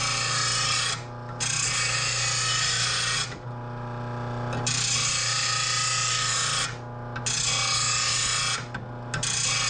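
RBG-712 bench blade grinder sharpening a steel lawn mower blade. The motor hums steadily while the blade is pushed against the wheel in about five passes, each a harsh grinding rasp of one to two seconds with short breaks between.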